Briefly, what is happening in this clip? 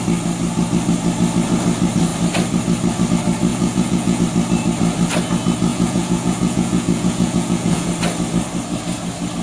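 ABJZ40C concrete mixer pump running hard.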